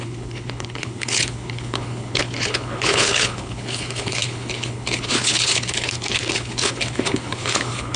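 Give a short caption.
Wax paper crinkling and rustling in irregular spurts as it is handled and fitted into a paperback book, over a steady low hum.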